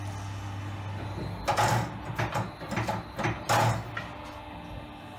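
Alloy wheel straightening machine at work. A steady low motor hum runs for about two seconds, then comes a string of short, loud, noisy bursts as the operator works the machine's lever.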